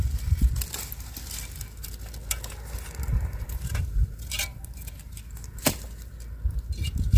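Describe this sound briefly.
Hand saw cutting through wood in repeated back-and-forth strokes, pausing and starting again, with a few sharp knocks of the wood.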